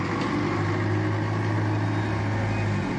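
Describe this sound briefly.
A TCM forklift's engine running and revving as it manoeuvres, its pitch rising and falling.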